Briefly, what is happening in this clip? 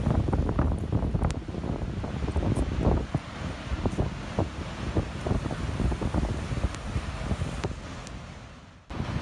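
Roar of Niagara Falls pouring over the brink, with heavy wind buffeting the microphone.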